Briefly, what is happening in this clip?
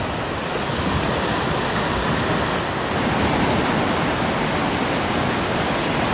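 Small waves breaking and washing up a sandy beach.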